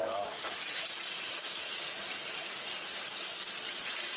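Kitchen faucet running in a steady stream onto a black plastic portable-TV housing panel in a stainless steel sink, water splashing and hissing evenly as the panel is rinsed by hand.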